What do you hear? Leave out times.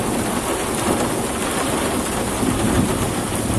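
Heavy thunderstorm rain pouring steadily, with thunder.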